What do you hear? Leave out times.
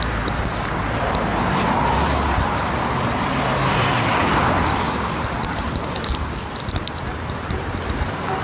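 Street traffic.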